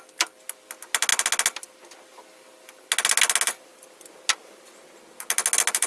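Rapid metallic clicking in three short bursts of about half a second each, with a few single clicks between them. It comes from a hand tool working at small seized screws, the stubborn ones left on the engine's front.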